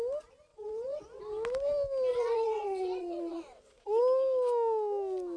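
A human voice imitating an owl's "to-wit to-woo": a few short rising hoots, then two long hoots that slide slowly down in pitch.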